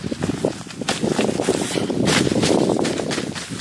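Rustling and light scraping of the tent's groundsheet and gear as hands work inside a Lanshan 2 tent, in irregular short crackles and soft knocks.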